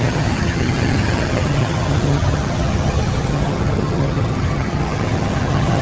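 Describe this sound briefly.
Road traffic with buses and cars passing, a steady low rumble that swells and fades.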